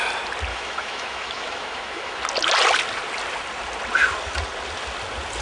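Shallow river running over rocks, with a brief splash near the start as a smallmouth bass is let go by hand into the current, and another short splash about two and a half seconds in.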